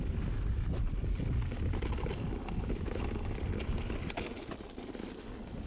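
Wind buffeting the microphone over a mountain bike rattling along a rough dirt trail at speed, with a sharp clack nearly four and a half seconds in.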